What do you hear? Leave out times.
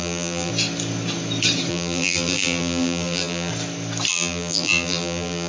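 Wooden spoon and fork tapping and scraping against a clay pot and a ceramic plate while wet stewed meat and chickpeas are served, a few scattered sharp clicks.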